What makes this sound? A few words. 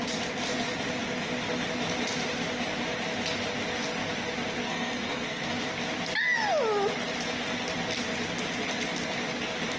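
puppy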